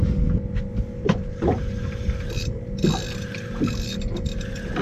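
Fishing reel being cranked against a hooked fish on a bent rod, its gears turning with scattered clicks, over a low rumble of wind and water.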